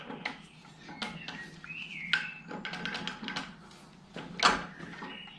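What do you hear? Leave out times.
Irregular sharp metal clicks and knocks as a camshaft alignment tool is worked down onto the camshafts of a BMW N52 engine to seat it at top dead center, with a few louder knocks among them.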